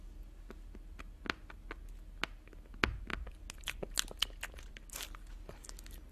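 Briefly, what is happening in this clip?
Close-miked crunching and chewing of small hard salted pretzels, with irregular crisp cracks as pieces are bitten and broken off.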